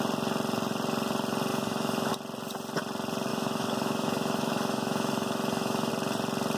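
Restored antique vertical stationary engine with twin flywheels, running steadily with an even, rapid beat. Its loudness dips briefly about two seconds in.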